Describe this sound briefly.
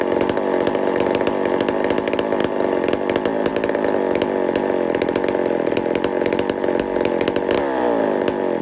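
McCulloch 797 big-bore two-stroke chainsaw being started.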